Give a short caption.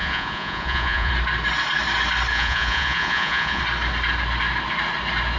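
HO scale model train being shoved slowly along the track, the small freight cars' wheels clicking and rattling over the rail joints, with a low hum underneath.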